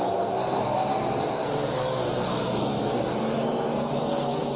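Off-road 4x4's engine running hard in a mud pit, its note wavering slowly up and down with the throttle.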